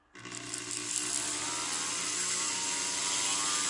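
Flex shaft rotary tool switching on about a third of a second in and running steadily at speed, spinning a doubled sandpaper disc on a mandrel against a gold ring to sand away excess super glue.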